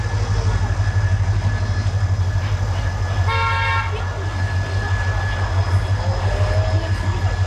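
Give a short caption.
Street ambience.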